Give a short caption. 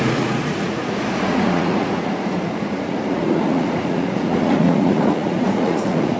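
Gajayana express passenger train approaching and passing through the station without stopping.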